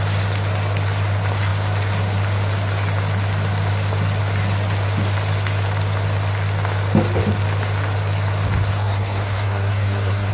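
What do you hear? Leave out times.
Diced onions and chunks of lamb liver sizzling steadily in hot oil in a frying pan, with a steady low hum underneath and a couple of faint pops.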